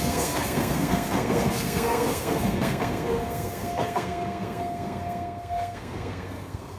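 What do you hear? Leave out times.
Japanese level-crossing warning bell dinging in a steady repeating rhythm.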